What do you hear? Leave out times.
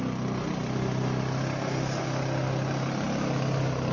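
Small single-cylinder petrol engine running steadily, belt-driving a lemongrass and galangal chopping machine as lemongrass stalks are fed through its cutter.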